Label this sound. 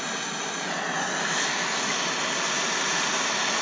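gas torch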